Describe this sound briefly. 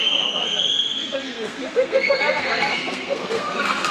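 Badminton rallies: rackets striking the shuttlecock again and again, with players' feet on the court, over crowd voices in a large hall.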